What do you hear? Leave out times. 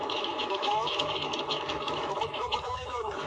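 Indistinct voices over a steady, even drone.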